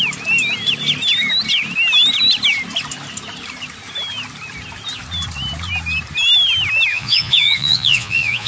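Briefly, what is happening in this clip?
Oriental magpie-robin singing a fast, unbroken string of short whistled notes that slide up and down, over the low rush of water spilling over a weir.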